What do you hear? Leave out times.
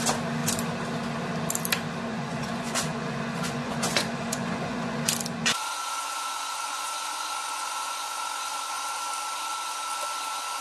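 Metal clicks and clacks at uneven intervals from a long-handled wrench and socket working the cylinder head bolts over a steady hum.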